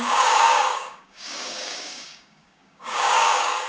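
A woman breathing hard in time with a Pilates movement: three audible breaths about a second each, two strong ones with a softer one between, paced as cued inhales and exhales.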